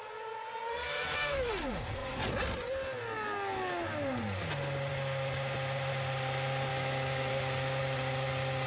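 Onboard sound of a McLaren Formula 1 car's 2.4-litre V8. The revs fall away in several sweeps, with a couple of sharp clatters around two seconds in. The engine then settles to a steady idle as the car sits stopped off the track.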